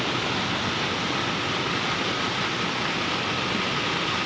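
Floodwater pouring over an overflowing lake's spillway: a steady rushing of water.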